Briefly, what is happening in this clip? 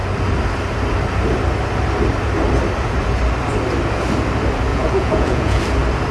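Express passenger train running at speed, heard from inside a coach: a steady rumble of wheels on rail.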